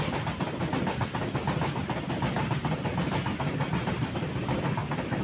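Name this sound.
freight train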